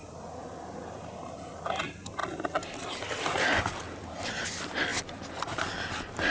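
Footsteps crunching and rustling over the forest floor, with sharp clicks of the handheld camera being handled, starting about two seconds in after a quiet stretch.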